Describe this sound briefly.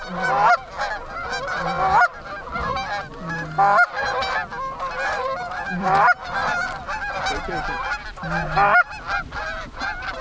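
A flock of Canada geese honking, many calls overlapping without pause.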